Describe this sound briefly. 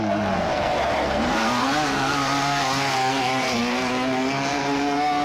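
Off-road race buggy of the 1600 class.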